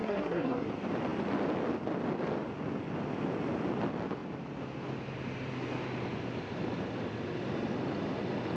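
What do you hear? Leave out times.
Motorcycle ridden at speed, its engine mostly buried under heavy wind rush on the microphone.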